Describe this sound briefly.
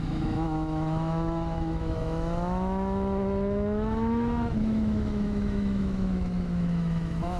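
Sport bike engine pulling hard through corners.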